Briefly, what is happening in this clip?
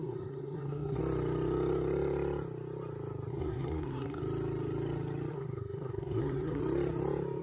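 Apollo 70 dirt bike's small single-cylinder four-stroke engine running while the bike is ridden, its note rising and falling with the throttle.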